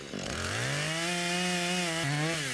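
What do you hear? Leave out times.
Husqvarna two-stroke chainsaw cutting through a fallen branch in about five bursts of full throttle.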